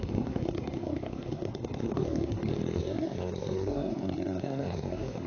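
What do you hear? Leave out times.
Engine and propeller of a radio-controlled scale Fw 190 model aircraft running steadily in flight, its pitch shifting up and down as the plane passes and banks.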